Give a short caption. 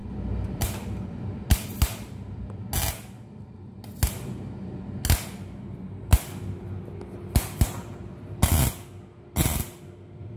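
Electric arc welding on a cracked steel motorcycle frame, laid as short tack or stitch welds.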